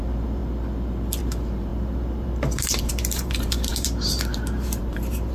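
Clear plastic stamp packaging crinkling and clicking as it is handled and turned over in the hands. A few clicks come about a second in, then a denser cluster of crackles about two and a half seconds in, then scattered clicks, all over a faint low hum.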